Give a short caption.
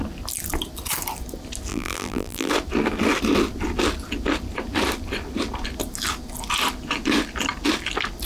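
Close-miked biting and chewing of crunchy chocolate snacks, a chocolate bar among them: many sharp, crisp crunches in quick clusters with softer chewing between.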